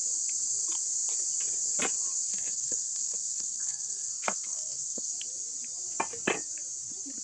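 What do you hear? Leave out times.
Insects chirring in a steady high-pitched drone, with scattered sharp clicks and crunches from eating by hand and handling enamel bowls.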